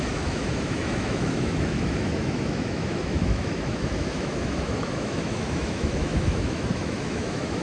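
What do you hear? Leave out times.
Stormy wind and North Sea surf as a steady rushing hiss, with gusts buffeting the microphone.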